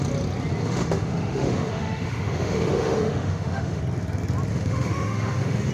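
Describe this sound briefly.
Roadside street noise: passing vehicles and horns, with voices in the background.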